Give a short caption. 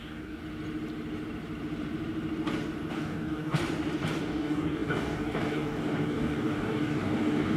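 Electric freight locomotive running through a station: a steady hum over a rumble, with wheels clicking on the rails.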